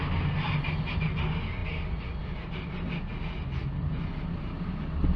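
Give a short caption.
Steady low mechanical hum.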